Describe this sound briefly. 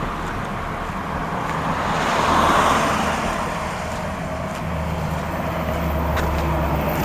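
A car passes.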